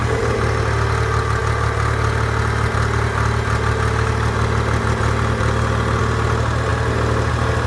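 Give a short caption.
John Deere 300B loader backhoe's diesel engine running steadily at idle, driving its newly rebuilt radial hydraulic pump. A steady higher tone sits over the low engine sound and shifts slightly a few times.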